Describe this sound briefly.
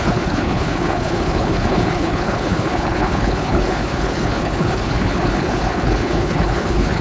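Diesel engines of a slow-moving railroad work train running steadily at low power, a constant hum with no change in pitch.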